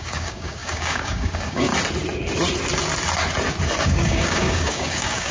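Plastic cling wrap crinkling and rustling as it is pulled from its box and pressed around a ball of pastry dough, with a few sharp crackles.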